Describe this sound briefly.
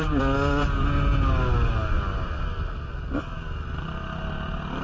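KTM 125 dirt bike's two-stroke engine revving hard up through the gears, its pitch climbing and dropping back at each upshift in quick succession, with steadier running between the runs of shifts. Heavy wind rumble on the microphone throughout.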